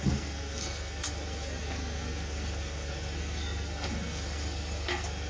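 A V8 truck engine idling with a steady low hum that comes in suddenly at the start, with a few light clicks and a knock from hands working the fuel tank wiring.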